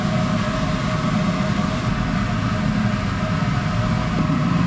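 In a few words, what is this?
griddle sizzle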